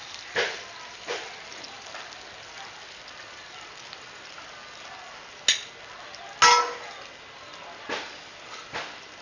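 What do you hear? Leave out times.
Hot oil sizzling around frying sliced onions in a black iron karahi, with irregular pops and spits.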